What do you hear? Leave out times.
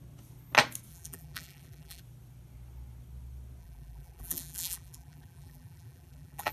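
Scattered small clicks and brief paper rustles from handling insect pins and a tracing-paper strip on a foam spreading board.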